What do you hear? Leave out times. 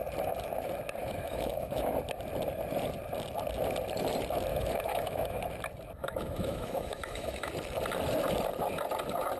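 Mountain bike riding down a loose, rocky trail, heard from a camera mounted on the bike: steady crunch of tyres over rock, rattling of the bike and rushing wind noise.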